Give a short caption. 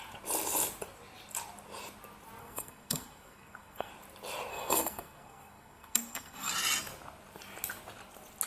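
Close-up eating sounds: noodles and broth slurped in several short pulls, with clinks of a metal spoon and chopsticks against a ceramic bowl.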